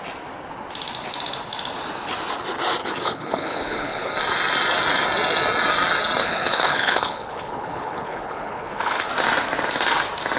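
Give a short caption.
Rustling and crackling of dry leaves and twigs as airsoft players move through brush.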